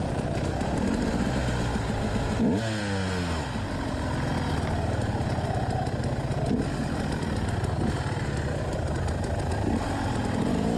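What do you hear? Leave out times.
KTM EXC 250 enduro motorcycle engine being ridden hard off-road.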